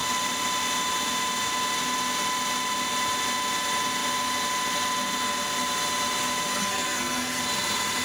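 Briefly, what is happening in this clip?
CNC lathe running a machining cycle on a primer module: the spindle turning at speed with a steady whine as the tools cut the small part.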